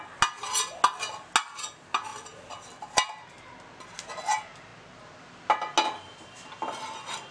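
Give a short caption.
Metal spatula scraping and tapping against a kadai as fried onion pieces are scooped out.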